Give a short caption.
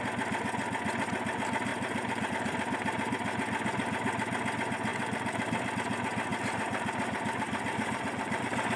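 The outrigger fishing boat's small engine running steadily with an even, rapid beat. The owner reckons the engine is misfiring.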